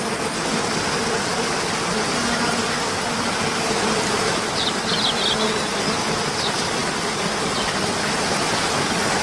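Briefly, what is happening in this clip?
Cascading waterfall's steady rush of water.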